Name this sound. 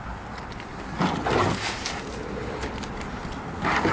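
shovel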